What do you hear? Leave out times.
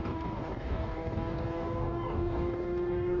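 Racing motorcycle engine pulling hard at high revs.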